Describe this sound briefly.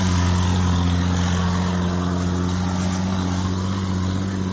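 Jeep Cherokee XJ's engine running at steady, fairly high revs under load as it drives through mud and leaves off-road.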